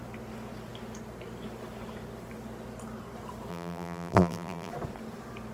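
A steady low hum, with one short, sharp sound about four seconds in as a man drinks from a small glass of water.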